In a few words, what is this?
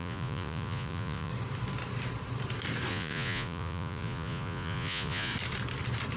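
rag wiping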